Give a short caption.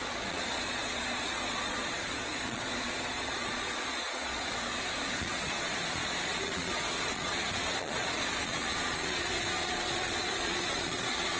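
Shop vacuum running steadily: a constant rushing hum with a faint high whine over it.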